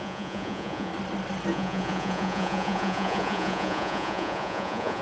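State Railway of Thailand diesel railcar rolling past at close range, its engine running with a steady low hum under the noise of the moving train.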